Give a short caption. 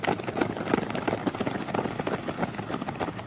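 Footfalls of a pack of runners on a dirt track: many quick, overlapping steps, with people's voices talking and calling behind them.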